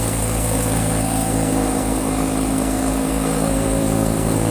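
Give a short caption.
Motorcycle engine running hard under load as its rear tyre drives the friction wheel and long shaft of a flour mill, its speed rising and falling.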